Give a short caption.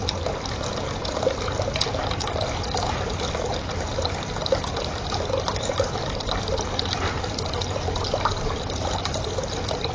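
Running water trickling steadily, with many small splashing drips.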